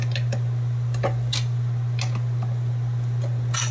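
Plastic Lego bricks clicking and tapping as they are handled and pressed together, about half a dozen scattered clicks with the loudest near the end, over a steady low hum.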